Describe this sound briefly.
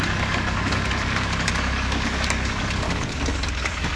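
Small fishing boat's engine running steadily under way, with water rushing and splashing along the hull.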